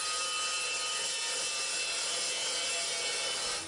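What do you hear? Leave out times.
Evolution EVOSAW380 dry-cut metal chop saw with its 14-inch steel-cutting blade, cutting through 2-inch schedule 40 steel pipe.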